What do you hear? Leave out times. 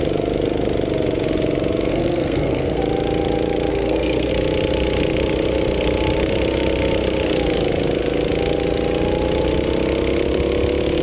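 Go-kart engine running as the kart is driven hard, its pitch rising and falling with speed through the corners.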